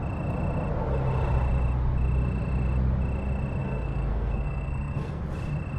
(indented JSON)
{
  "title": "Hořejší nábřeží, Chirping Smíchov",
  "date": "2008-09-05 13:10:00",
  "description": "Smichov is full of cars all the time. There are two big arteries of traffic with thousands cars just passing through. Smichov is literally enclosed by cars and traffic noise. When I use to go to the Smichov’s riverside, close to the Railway Bridge, I have to pass one of the traffic corridors. There is a small\natural beach just next to the road. I’ve recorded chirping of small cricket, compeeting in the bushes with the sound of cars passing by, just one meter from there.",
  "latitude": "50.07",
  "longitude": "14.41",
  "altitude": "190",
  "timezone": "Europe/Prague"
}